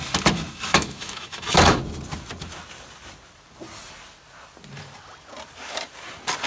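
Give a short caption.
Wooden floorboards of a Ford Model A being fitted into place around the shift lever and pedals: a string of irregular knocks, scrapes and rubs.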